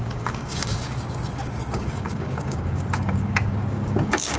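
A steel caliper bracket bolt being threaded in by hand, giving a few faint metallic clicks over a steady low hum. Near the end a brief, louder rasping noise.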